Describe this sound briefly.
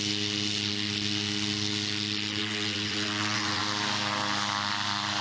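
Paramotor engine idling with a rapid putter.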